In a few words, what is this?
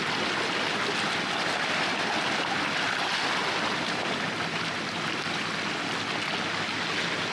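waves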